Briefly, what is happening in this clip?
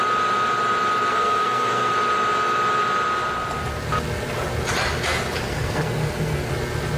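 Milling machine spindle running with a steady whine while drilling a hole in an aluminium block.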